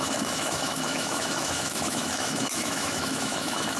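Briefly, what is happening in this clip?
Pot of coconut-milk mackerel rundown simmering on the stove, a steady bubbling hiss, with a couple of brief clicks from the metal spoon in the pot.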